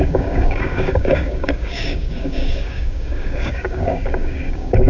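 Handling noise from the air rifle as it is moved and re-aimed: rustling and small clicks, with one sharp knock about four and a half seconds in.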